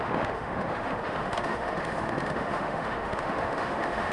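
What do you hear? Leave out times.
Trek 4900 mountain bike rolling fast down a gravel road: a steady rumble of knobby tyres on loose gravel, with scattered clicks and rattles from the bike and stones.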